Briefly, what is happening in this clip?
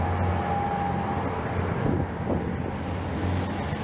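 Translink NI Railways diesel multiple unit pulling slowly away from the platform close by: a steady low diesel engine drone and rail rumble.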